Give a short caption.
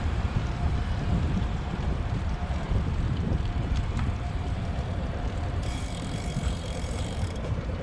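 Wind rushing over a bike-mounted camera's microphone while cycling, with city road traffic running alongside.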